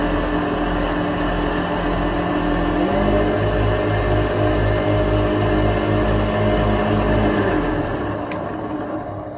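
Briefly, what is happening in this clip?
Small benchtop wood lathe running steadily with a pen blank spinning on the mandrel during the wax-finishing stage.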